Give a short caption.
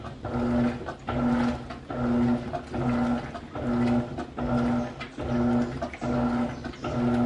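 Electrolux LCA 12 kg top-loading washing machine agitating a load in water.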